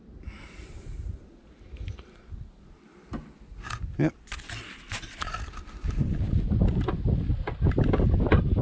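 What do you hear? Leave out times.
Motorhome bonnet being shut: a few knocks and clunks.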